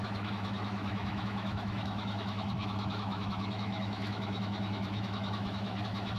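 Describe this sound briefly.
Electric fans running: a steady mechanical hum with a low 'ghor ghor' drone.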